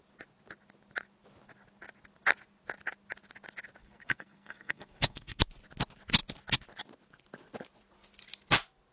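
A thin pick scraping and tapping inside an iPhone's charging port as packed lint is dug out: irregular sharp scratches and clicks, the loudest near the end, stopping about a second before the end. A faint steady hum runs underneath.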